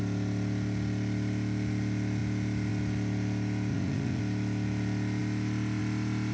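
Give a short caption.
1999 Dodge Ram's 318 V8 running steadily with no coolant in it, being run to destruction.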